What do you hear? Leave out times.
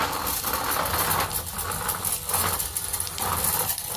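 Small remote-controlled battlebot driving: its two N20 gear motors whirring as its 3D-printed wheels run over plastic arena tiles, with a few sharp knocks.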